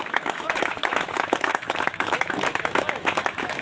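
A crowd applauding: many people clapping steadily together.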